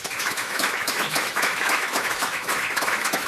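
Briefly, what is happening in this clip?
Audience applauding. A few scattered claps come first.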